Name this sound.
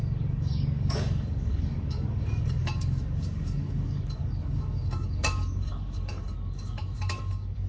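spanner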